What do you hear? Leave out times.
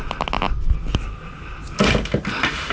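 Handling noise of wires, test leads and crocodile clips being sorted and connected on a desk: irregular clicks, knocks and rustling, with several sharper clacks.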